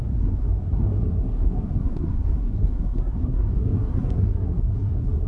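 Alfa Romeo Giulietta QV's 1750 TBI turbocharged four-cylinder with a Supersprint exhaust, heard from inside the cabin over a heavy, steady low road rumble. The engine note rises slowly from about a second in as the car gathers speed in Dynamic mode.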